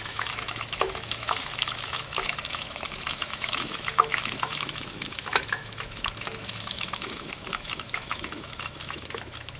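Breaded catfish pieces deep-frying in hot oil in a pot: a steady crackling sizzle with frequent small pops, over a low steady hum.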